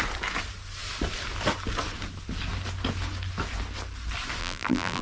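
Footsteps walking slowly inside a small, enclosed abandoned wartime building, crunching and scuffing about every half second.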